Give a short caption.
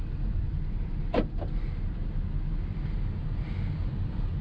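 Steady low rumble of a car's engine and tyres heard inside the cabin while driving.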